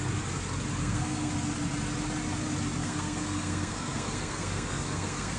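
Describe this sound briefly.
Tractor engine running steadily under load, pulling a mounted reversible plough through the soil.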